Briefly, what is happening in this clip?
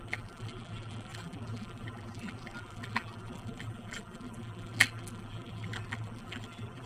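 Scattered light clicks and taps of a screwdriver turning the fender screw on an electric scooter's front wheel hub, over a steady low hum.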